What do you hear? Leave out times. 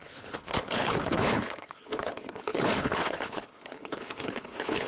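Metal chain rattling and clinking in irregular bursts as it is lowered into a plastic tub with the caught fish, with knocks of handling against the tub.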